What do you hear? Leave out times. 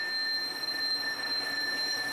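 Diesel-hauled freight train on a tight mountain curve, its steel wheel flanges squealing against the rail in a steady high-pitched squeal over the running of the locomotives.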